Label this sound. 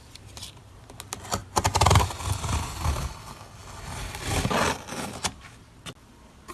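box cutter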